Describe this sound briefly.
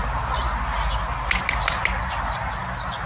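Small birds chirping over and over.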